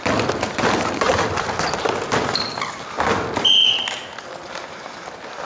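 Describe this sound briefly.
Basketball game on a hardwood gym floor: the ball bouncing and players' running footsteps, with short sneaker squeaks.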